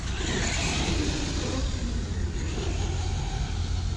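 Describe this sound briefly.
Electric RC monster truck's motor and drivetrain whining, rising and falling in pitch as it speeds up and slows down around the deck. Under it runs a steady low rumble.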